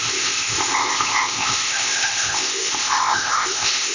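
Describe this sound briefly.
Diced meat sizzling in hot oil in a frying pan, stirred and scraped with a wooden spoon.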